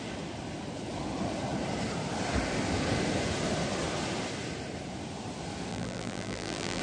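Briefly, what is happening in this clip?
Surf breaking on a sandy beach, mixed with wind buffeting the microphone.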